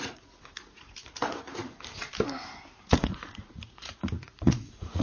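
Clear plastic bag crinkling as small hands pick and pull at it, with a few knocks near the end.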